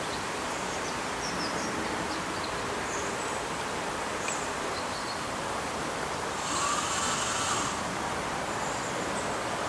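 Outdoor pond ambience: a steady background hiss with scattered short, high bird chirps, and one louder call lasting about a second, about six and a half seconds in.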